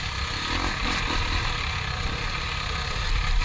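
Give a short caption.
Racing engines revving up and down as vehicles pass.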